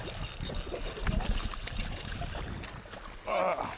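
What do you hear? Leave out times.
Wind buffeting the microphone over sea washing against breakwater rocks while a hooked fish is fought.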